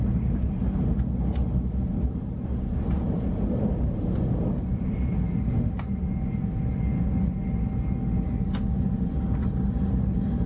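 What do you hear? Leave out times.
Steady low rumble of a Shinkansen bullet train's passenger cabin as the train runs at speed.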